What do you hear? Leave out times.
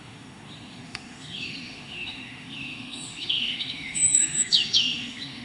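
European robin singing.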